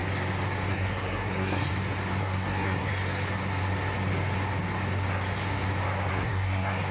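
Jalebi batter frying in a wide wok of hot oil: a steady sizzle over a constant low hum.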